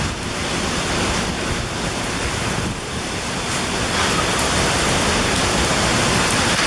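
Mantled howler monkeys howling: a steady, rough roar.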